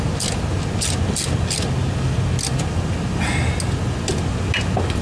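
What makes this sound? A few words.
ratchet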